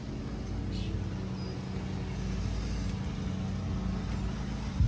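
A steady low mechanical hum, with a couple of faint bird chirps about a second in. Near the end come two heavy thumps of footsteps on the caboose's steel platform.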